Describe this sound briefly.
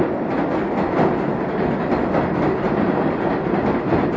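R33 subway cars of the Train of Many Colors nostalgia train running past on the elevated express track.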